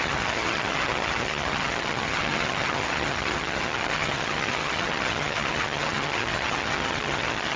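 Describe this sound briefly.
Vertical band sawmill cutting through a teak log, a steady rushing hiss of the blade in the wood.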